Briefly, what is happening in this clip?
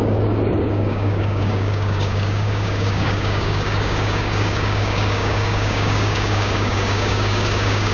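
Heavy road-construction machine's engine running steadily under load, a low droning hum.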